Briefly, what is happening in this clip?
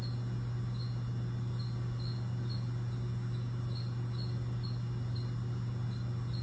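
Steady low electrical mains hum from the powered-up pinball machine.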